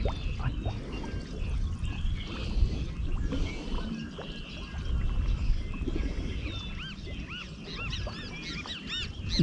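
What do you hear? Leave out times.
Water trickling and splashing.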